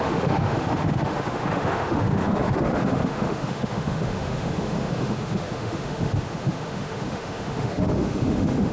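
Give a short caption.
Thunderstorm.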